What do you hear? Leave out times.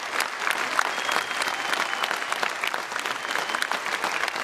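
Audience applauding steadily: dense, continuous clapping that holds an even level throughout.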